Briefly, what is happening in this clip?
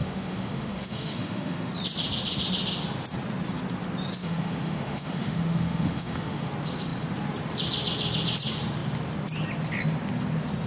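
Young little owl calling while being stroked.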